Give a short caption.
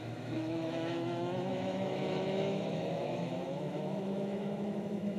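Two-stroke Rotax racing kart engines heard from the trackside, their pitch rising and falling as the karts accelerate and lift.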